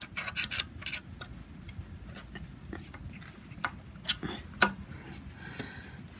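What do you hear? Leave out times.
Small metallic clicks and taps from a screwdriver and wrench working at the vacuum pump sprocket bolts on a BMW N54 engine. The clicks are scattered.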